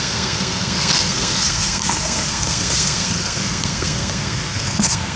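A few short, sharp clicks and one louder snap near the end as a baby macaque grabs and tugs at the splintered wood fibres of a broken tree root, over a steady faint high hiss of forest ambience.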